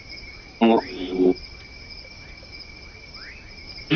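Night insects, crickets, keeping up a steady high trill at two pitches, with a few faint chirps. A short voice-like burst breaks in about a second in.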